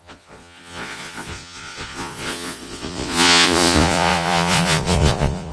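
A wheelbarrow load of gravelly soil being dumped onto a pile. First come small crunches and stones rattling as the barrow is wheeled in. A little past halfway there is a loud rush as the load pours out, then stones pattering and trickling as it settles.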